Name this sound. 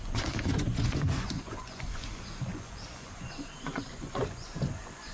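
boat knocks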